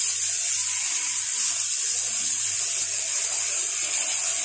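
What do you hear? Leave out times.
Steady hiss with a low hum underneath, unchanging and without any distinct knocks or clicks.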